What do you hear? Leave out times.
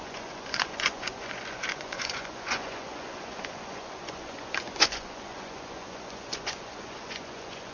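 Knife blade cutting and scraping at the bark of a thin birch trunk: scattered short clicks and scrapes.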